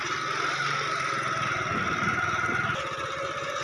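Motorcycle engine running steadily at an even, low speed, with a steady whine above its pulsing rumble.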